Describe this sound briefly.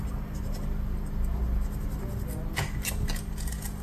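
Thin plastic pick, wetted with isopropyl alcohol, sliding along the glued edge of a Samsung Galaxy S24 Ultra's back cover to cut the adhesive: faint scraping.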